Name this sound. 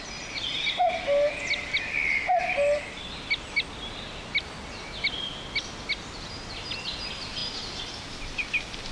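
birds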